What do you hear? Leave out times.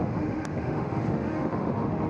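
Wind buffeting the microphone over the steady rumble of an airliner's jet engines as it rolls out on the runway after landing.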